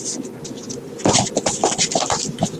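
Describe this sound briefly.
Baseball trading cards being handled and slid off one another one at a time: an irregular run of short papery swishes and clicks.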